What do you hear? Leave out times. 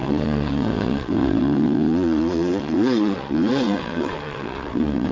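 Beta 250 two-stroke enduro motorcycle engine being ridden hard, its pitch rising and falling again and again with the throttle and gear changes.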